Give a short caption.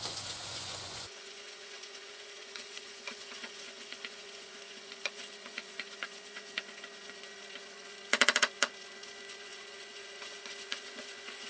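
Potato noodles, vegetables and melting herb processed cheese frying in a nonstick pan: a steady sizzle with the scrape of a wooden spatula stirring.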